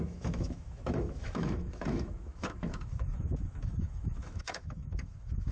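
Hollow plastic vacuum cleaner housing being handled and turned over on a pickup's tailgate: irregular knocks, clatters and scrapes of plastic, the sharpest right at the start and about a second in.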